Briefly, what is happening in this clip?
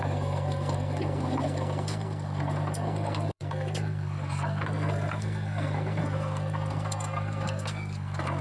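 Small Komatsu crawler bulldozer's diesel engine running steadily under load, with metallic clatter and rattling over its low drone.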